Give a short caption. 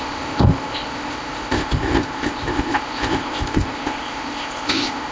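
Hands and long tweezers working a plant into moss and cork bark inside a glass terrarium.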